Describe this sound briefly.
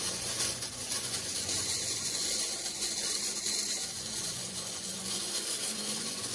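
Metal shopping cart rolling over asphalt: a steady rumbling of the hard plastic wheels on the rough pavement, with the wire basket rattling.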